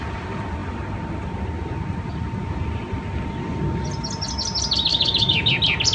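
A songbird singing a rapid trill of short chirps that steps steadily down in pitch, starting about three and a half seconds in and lasting about three seconds, over a low steady outdoor rumble.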